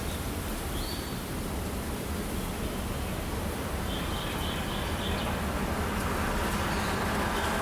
Traffic sound, The train runs through, bird sound
Zoom H2n MS+XY +Spatial audio